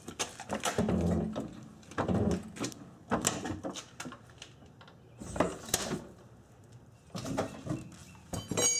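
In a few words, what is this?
lug wrench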